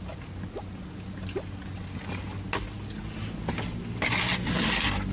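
A steady low hum in a car cabin. About two and a half seconds in, a drink cup is set down on a wooden tray with a single sharp click. Near the end comes about a second of rustling as food is handled.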